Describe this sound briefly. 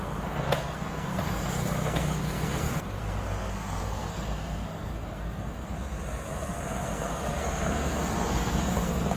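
Komatsu PC78US mini excavator's diesel engine running steadily under hydraulic load as it digs and swings a bucket of soil.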